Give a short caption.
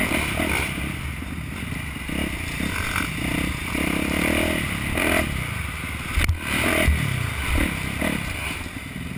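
Supermoto motorcycle engine heard from the rider's seat, repeatedly revving up and dropping off through the corners of a dirt section.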